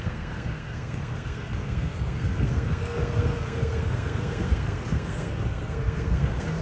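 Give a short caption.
Steady low rumble of street traffic.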